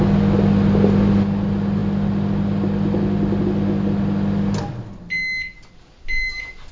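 A 700-watt microwave oven running at full power with a steady hum. It stops about four seconds in, then its beeper sounds three short, high beeps about a second apart.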